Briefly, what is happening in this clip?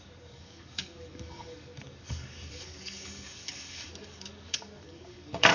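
Plastic clicking and scraping as a Dell Inspiron 3558 laptop's keyboard is pried and lifted out of its palmrest.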